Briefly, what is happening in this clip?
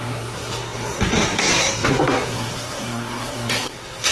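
Café work clatter: several sharp knocks and clinks of cups and espresso equipment.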